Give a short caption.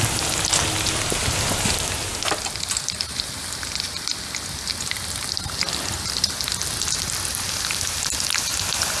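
Bacon and eggs frying in a steel skillet over campfire coals: a steady sizzle with many small pops and crackles throughout.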